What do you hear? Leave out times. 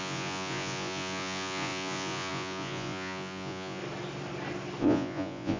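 Steady hiss of a pan of sardine and jackfruit stew simmering on the stove, with a low hum underneath.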